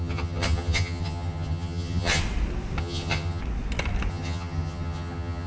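Keyless combination mailbox lock worked by hand: a series of small sharp clicks from its number wheels and knob, with one much louder clack a little over two seconds in.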